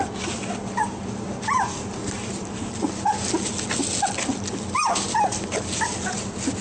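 Border collie puppies whimpering and squeaking in many short, high calls, several sliding down in pitch, the loudest about one and a half and four and a half seconds in.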